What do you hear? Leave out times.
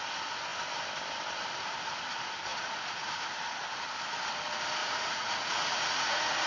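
Bajaj Pulsar NS 200 single-cylinder engine accelerating away from a standstill, its pitch climbing and dropping back at each upshift, under a rush of wind noise.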